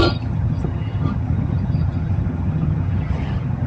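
A single sharp metallic clink shortly after the start as the air spring is shifted to center on its steel lower bracket, followed only by faint handling noise.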